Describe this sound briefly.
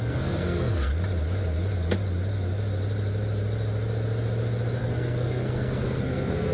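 1970 Chevy C50 dump truck's engine heard from the cab. It idles low.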